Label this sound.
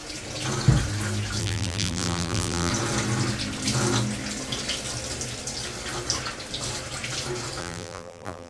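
water tap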